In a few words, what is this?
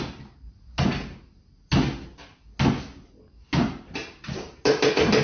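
thump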